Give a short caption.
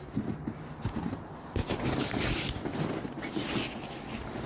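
Footsteps and handling noise: paper rustling and a few light clicks and knocks as a flyer is slipped into a black metal wall-mounted mailbox.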